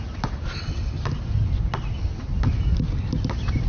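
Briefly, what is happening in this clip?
A basketball being dribbled and bounced on a hard outdoor court: repeated sharp bounces at an irregular pace, over a steady low hum.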